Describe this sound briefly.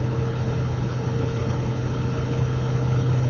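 Steady drone of a turboprop airliner's engine and propeller heard inside the cabin.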